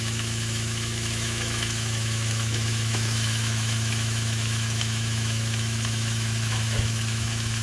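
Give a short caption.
Sliced pork sizzling as it fries in a pot with sautéed onion and garlic.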